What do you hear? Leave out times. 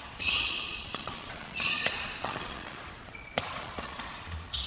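Badminton rally.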